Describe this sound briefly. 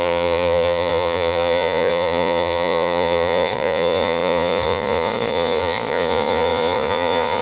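Engine of a radio-controlled model racing powerboat running flat out, a steady high drone that wavers slightly in pitch.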